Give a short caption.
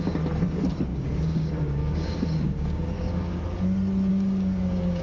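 Garbage truck's engine running with its hydraulics working to dump a trash bin.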